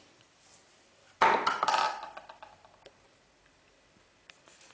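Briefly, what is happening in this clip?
A tube-shaped pool cue case handled on a granite countertop.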